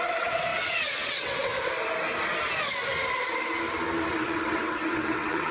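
Formula 1 cars' 2.4-litre V8 engines running at high revs as they pass on the circuit. The engine note falls in pitch as cars go by about a second and a half and two and a half seconds in, then holds a steadier note.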